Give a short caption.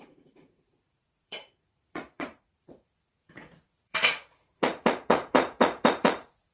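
Hand masonry work with concrete blocks and wet mortar.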